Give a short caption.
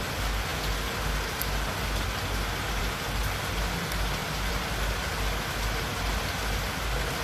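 Steady, even background hiss with a fluttering low rumble underneath and no distinct events.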